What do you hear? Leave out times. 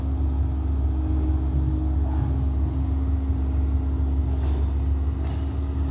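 Komatsu hydraulic excavator running with a steady low diesel drone as it swings, with sharp clanks now and then from the bucket and rock.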